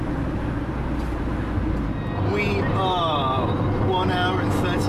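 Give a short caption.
Steady engine and road rumble inside a moving Ford van's cabin.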